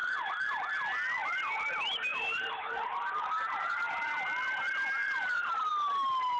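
Emergency vehicle sirens sounding loud and close, two at once. One runs in a fast yelp, rapid falling sweeps about three a second, then changes to a slow wail that falls in pitch near the end and starts to rise again. The other holds a higher line above it.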